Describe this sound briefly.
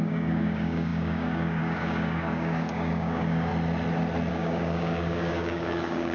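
Engine and propeller of an Excalibur two-seat pusher light aircraft running steadily at takeoff power as it lifts off and climbs. A steady, loud drone.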